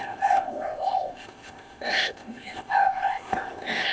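A woman wailing and sobbing in grief: a long wavering cry that slides down in pitch, then a sharp gasping breath about halfway through, followed by short broken cries and another gasp near the end.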